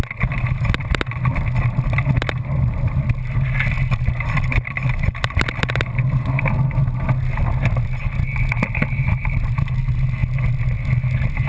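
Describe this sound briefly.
Wind rumbling over a mountain bike's mounted action camera while riding a rough dirt trail, with a constant patter of small rattles and knocks from the bike and its knobby tyres over stones and ruts.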